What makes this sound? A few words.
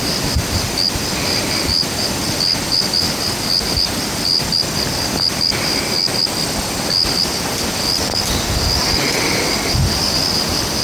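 insect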